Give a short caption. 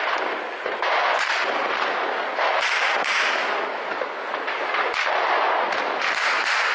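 Sustained heavy gunfire: dense crackling volleys of shots with echoes, surging suddenly several times and tailing off between surges.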